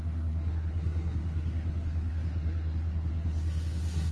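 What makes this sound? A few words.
locomotive engine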